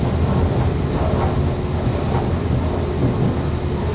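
Train running at speed, heard from inside a carriage: a steady rumble of wheels on the rails with a faint steady hum over it.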